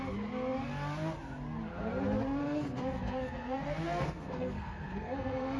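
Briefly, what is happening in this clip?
Nissan C35 Laurel's turbocharged RB25DET straight-six, heard from inside the cabin, revving up and down again and again through a drift run, with tires squealing and skidding. It starts after a brief moment of silence.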